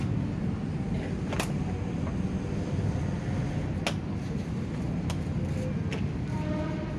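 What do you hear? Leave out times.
Steady low rumble of street traffic.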